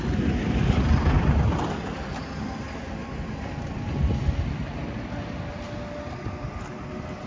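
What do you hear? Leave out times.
Road traffic.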